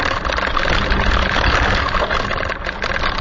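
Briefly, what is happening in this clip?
Rear-suspended handbike ridden over a rough dirt and grass track, heard from a camera on its frame: a continuous rumble and rattle of tyres and frame that swells and dips with the terrain, broken by four sharp knocks.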